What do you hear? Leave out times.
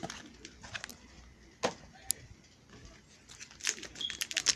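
Plastic trading-card pack wrappers being handled and torn open by hand.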